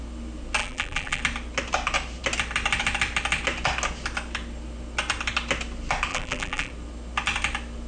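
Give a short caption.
Typing on a computer keyboard: bursts of quick keystrokes with short pauses between them, over a steady low hum.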